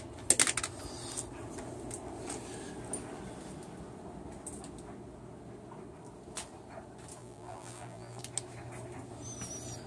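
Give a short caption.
Sheet-metal furnace door panel being fitted back on and its screws turned with a hand nut driver: scattered metallic clicks and knocks, in clusters, over a steady low hum.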